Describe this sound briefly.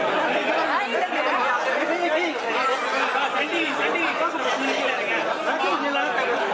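Crowd chatter: many men talking over one another at once, a dense, steady babble of voices.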